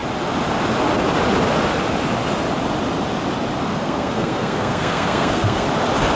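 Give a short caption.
Sea surf breaking and washing up a sandy beach.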